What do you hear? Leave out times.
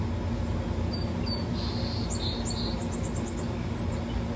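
A small bird chirping.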